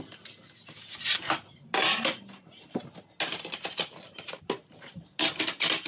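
Irregular clicks, taps and short rustling sounds, like small objects being handled and moved about.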